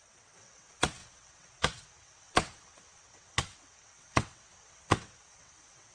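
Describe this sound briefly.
Wood being chopped with a blade.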